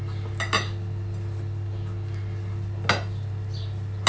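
A few short clinks of a ceramic plate knocking against the counter as a chicken breast is pressed and turned in flour: a double clink about half a second in, one more past the halfway point, and the loudest near the end. A steady low hum runs underneath.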